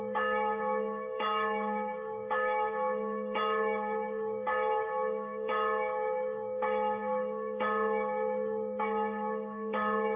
Chaumont-Gistoux, Belgique - Bonlez, the bells
The Bonlez bell manually ringed in the tower. It's a very poor system and dirty place. This is not ringed frequently, unfortunately.